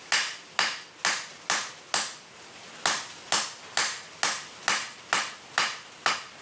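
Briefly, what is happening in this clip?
Hand hammer forging a hot rail spike on a mild steel block anvil.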